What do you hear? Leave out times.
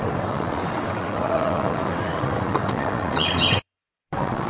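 Small songbirds calling.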